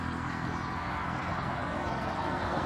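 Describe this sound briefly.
A motor vehicle engine runs throughout.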